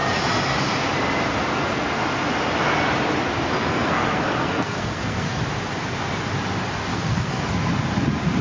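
Steady low rumble of outdoor background noise that gets a little louder near the end.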